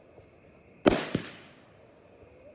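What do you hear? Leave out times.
Aerial fireworks going off.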